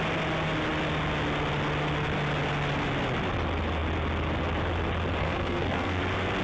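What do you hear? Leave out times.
Wot 4 Mk3 radio-controlled model plane in flight, heard from its wing-mounted camera.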